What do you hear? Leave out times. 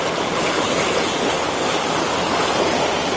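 Sea waves washing against rocks.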